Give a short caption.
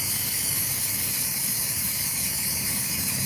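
GE U20C diesel-electric locomotives, with their twelve-cylinder FDL engines, running steadily under load as they haul a loaded freight train.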